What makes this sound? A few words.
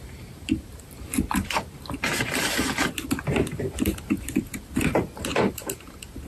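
carburetor parts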